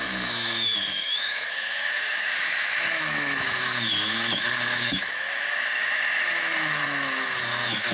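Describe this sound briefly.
Angle grinder with a cutting disc running steadily as it cuts through the GRP (fibreglass) of a lifeboat's deck, with a constant high whine.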